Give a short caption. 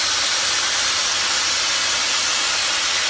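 Wet abrasive blasting nozzle spraying a high-pressure jet of water and grit against a riveted steel caboose side, stripping the paint: a loud, steady hiss.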